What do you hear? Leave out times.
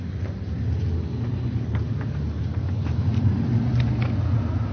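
A passing car.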